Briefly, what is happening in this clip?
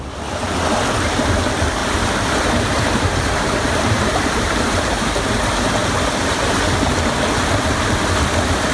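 Shallow stream flowing over stones.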